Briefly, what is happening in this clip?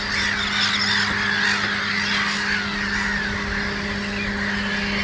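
A large roosting flock of red knots calling continuously, many short overlapping calls merging into a chatter, with a steady low hum underneath.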